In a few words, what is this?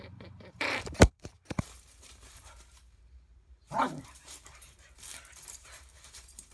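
dog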